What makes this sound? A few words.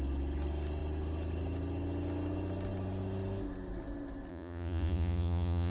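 SUV engine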